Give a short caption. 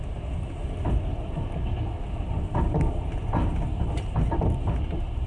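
Passenger train running, heard from on board: a steady low rumble of wheels on the track, with a few heavier knocks now and then.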